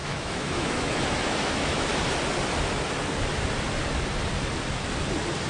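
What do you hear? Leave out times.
Ocean surf washing onto a sandy beach.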